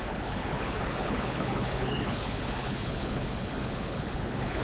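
A diesel train standing at the station platform, its engine running with a steady low rumble. Brief high-pitched squeals sound in the first two seconds, and a hiss comes in a little over two seconds in.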